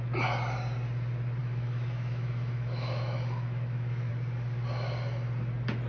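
A man breathing hard through his mouth in three heavy puffs a couple of seconds apart, his mouth burning from the chocolate primotalli peppers he has just eaten. A short click comes near the end, over a steady low hum.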